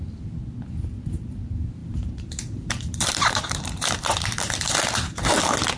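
Cellophane wrapper of a Mosaic football card cello pack crinkling and tearing as it is handled and pulled open, starting about three seconds in with a dense crackle.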